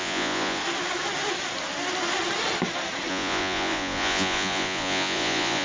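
Quadcopter drone's propellers humming steadily, with a single click about three seconds in.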